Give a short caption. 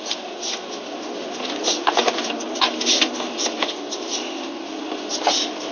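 Rattles, clicks and knocks inside an off-road vehicle's cabin as it drives over sand dunes, over a steady running noise.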